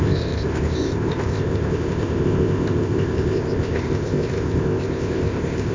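Steady low rumbling background noise, with no distinct event standing out.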